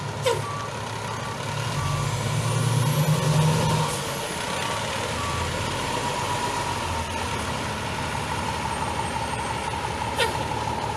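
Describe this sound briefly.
The Cummins ISM 10.8-litre inline-six diesel of a 2003 Pierce Quint ladder fire truck running, its pitch rising and falling several times.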